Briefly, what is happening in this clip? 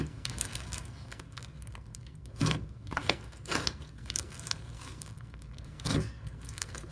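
Hands pressing, poking and stretching a thick pink slime mixed with small foam beads, giving irregular sticky crackles and pops that come in clusters as the slime is worked.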